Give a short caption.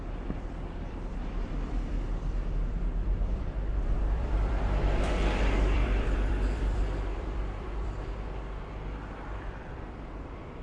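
A double-decker bus passing close by.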